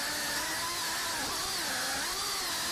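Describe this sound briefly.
FPV quadcopter's motors and propellers whining, the pitch rising and falling with the throttle.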